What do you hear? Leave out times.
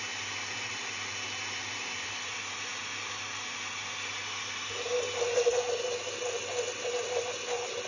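Oster countertop blender running steadily, its blades chopping garlic, ginger and oil into a thick paste in the glass jar.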